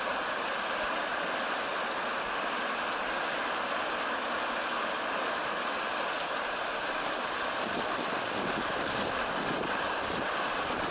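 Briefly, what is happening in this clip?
Steady rushing of a flowing stream.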